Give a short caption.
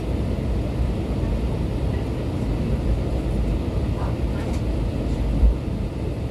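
Steady low rumble and air rush in the cabin of an Airbus A320 waiting at the gate.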